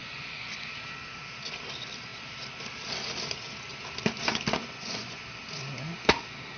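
Lumps of charcoal clicking and cracking in a stove as the fire is fanned to catch: a few sharp cracks over a faint steady hiss, with a brief rush of air near the middle.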